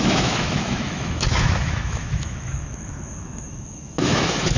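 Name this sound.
fireworks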